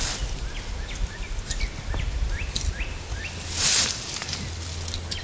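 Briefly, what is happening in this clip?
Rustling of dry leaf litter and backpack fabric as a heavy pack is set down and gone through, in scattered bursts.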